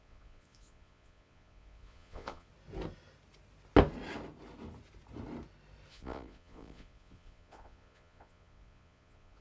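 Handling noise on a wooden table as a nickel strip is laid across two lithium-ion cells and a spot welder's copper probes are brought up: a scatter of light knocks, taps and rubbing, with one sharp click about three and a half seconds in as the loudest.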